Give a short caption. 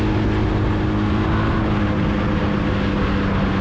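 Motorcycle engine pulling away.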